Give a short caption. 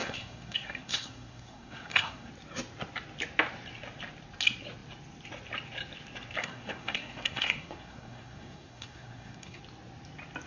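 Eating sounds of a seafood boil in butter sauce: chewing and biting, with wet smacks and sharp clicks scattered irregularly throughout.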